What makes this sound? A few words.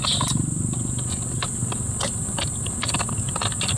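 insects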